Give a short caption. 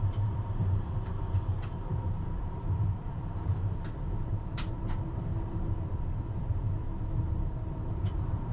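CAF Urbos 100 tram running along street track: a steady low rumble of wheels on rail with a thin steady whine.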